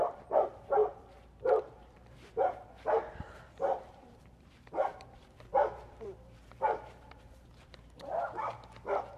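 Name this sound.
dog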